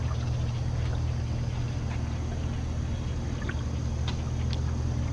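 A boat motor running with a steady low hum, with a few faint light ticks over it.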